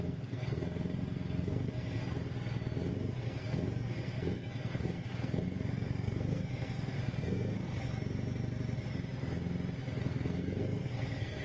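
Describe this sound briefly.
Scania V8 diesel truck engine idling steadily, a deep even running.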